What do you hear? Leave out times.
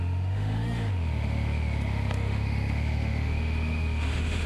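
Triumph Street Triple's 675 cc inline-three engine running under way.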